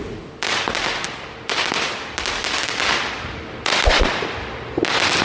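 Consumer fireworks going off: irregular sharp cracks and pops in small clusters, with two deeper thumps about four seconds in.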